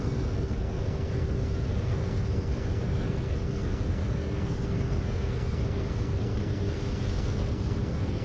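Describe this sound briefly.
Suzuki motorcycle engine pulling hard at high speed in sixth gear, its pitch climbing slowly, under heavy wind rush.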